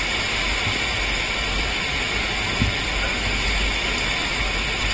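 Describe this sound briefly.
Steady rushing of a debris-laden flash flood surging through a narrow rock gorge, with a few soft low thumps now and then.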